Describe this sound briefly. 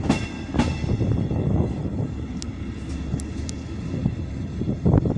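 Train wheels running over station trackwork, heard from the carriage: irregular clicks as the wheels cross rail joints and switches, over a steady rumble.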